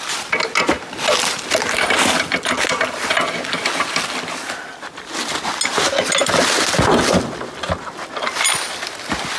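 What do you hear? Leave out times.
Irregular metallic clicks and knocks of a wrench and hand tools working at the hub of a tractor's rear wheel, with the big tire being shifted and handled as the wheel is taken off.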